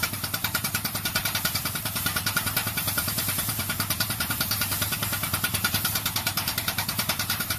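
Loader-mounted guardrail pile driver's compressed-air hammer pounding rapidly and steadily, over the steady drone of the machine's engine and air compressor.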